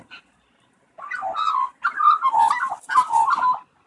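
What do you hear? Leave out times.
A young Australian magpie calling close by.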